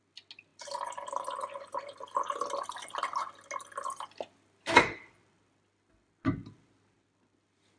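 Warm water poured from a stainless steel vacuum flask into a ceramic mug for about three and a half seconds, the filling mug giving a steady ringing tone under the splash. Then a sharp, loud knock about four and a half seconds in, and a softer knock a second and a half later.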